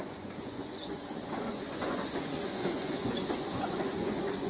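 Class 313 electric multiple unit running past along the platform: steady wheel-on-rail noise with scattered clicks, growing louder about two seconds in.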